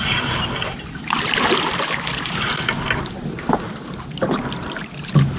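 Water splashing and sloshing as a hooked toadfish is reeled up to the side of a small boat, with scattered clicks and ticks from the spinning reel, rod and line handling. A single louder dull knock comes about five seconds in.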